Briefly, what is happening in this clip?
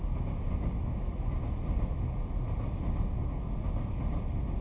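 Commuter electric train running, a steady low rumble of wheels and track noise with no breaks.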